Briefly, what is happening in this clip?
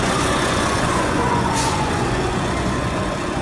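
Diesel engine of a Volvo BM articulated concrete mixer truck running as it drives past.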